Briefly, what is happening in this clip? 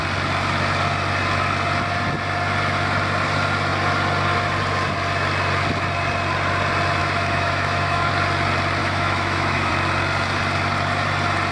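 New Holland Ghazi tractor's diesel engine running steadily, pulling a heavy-duty tine cultivator through stubble field soil.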